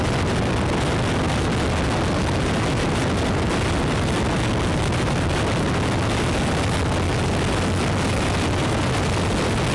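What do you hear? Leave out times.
Motorcycle cruising at a steady speed: its engine and the wind rush over the microphone blend into one loud, unbroken rumble.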